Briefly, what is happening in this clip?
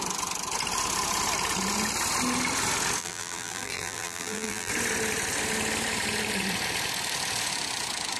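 Massey Ferguson tractor's diesel engine idling steadily.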